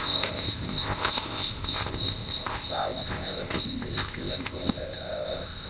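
Crickets chirping in a steady, rapidly pulsing trill, with faint voices talking in the background and a few light clicks.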